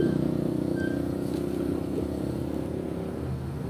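A motor vehicle engine running with a steady low hum, easing off slightly toward the end.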